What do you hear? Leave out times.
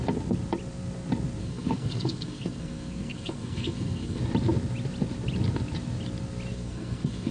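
Wood duck ducklings peeping inside the nest box: many short, high-pitched peeps, scattered and overlapping, over rustling and soft knocks as the brood moves about on the brooding hen.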